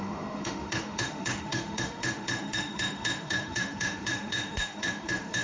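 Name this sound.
hammer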